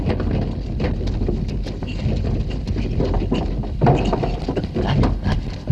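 Irregular light clicks and patter, with a couple of heavier thumps about two-thirds of the way through and near the end.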